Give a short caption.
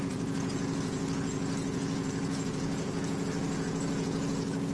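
An 1880s E. Van Winkle cotton gin running steadily while ginning seed cotton: a loud, even machine drone.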